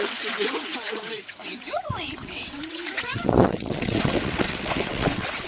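Water splashing as a dog wades and swims through shallow lake water, louder in the second half. Voices talk during the first half.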